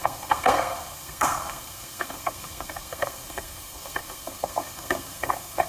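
2.5 mm hex driver turning out a small screw from the plastic panel of an electric unicycle: a run of faint, irregular clicks and ticks, with two louder clicks in the first second and a half.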